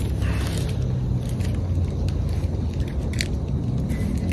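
Scattered light clicks and taps of chopsticks and a small seasoning packet being handled, over a steady low hum.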